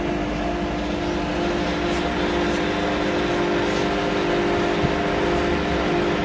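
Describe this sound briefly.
Gorenje microwave oven running steadily with a hum, heating a cup of water, its high-voltage transformer and capacitor freshly replaced.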